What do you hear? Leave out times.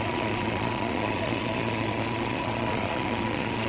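John Deere lawn tractor engine running steadily under way.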